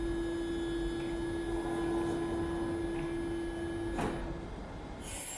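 Metro train's door-closing warning tone sounding as one steady note while its sliding doors shut, over the low hum of the waiting train. A sharp knock comes about four seconds in, the tone stops soon after, and a short hiss follows near the end.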